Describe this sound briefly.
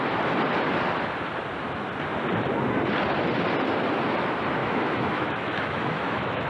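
Small ocean waves breaking and washing up a sandy beach.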